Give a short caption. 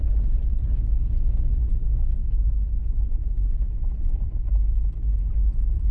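Heavy, steady low rumble of a fifth-generation Toyota 4Runner on BFGoodrich KO2 all-terrain tyres driving over a washboard gravel road, heard from inside the cabin.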